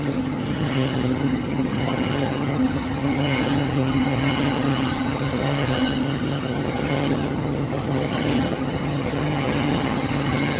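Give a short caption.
Freight train's container wagons rolling past close by: a steady rumble of steel wheels on rail, with irregular clicks as the wheels cross rail joints.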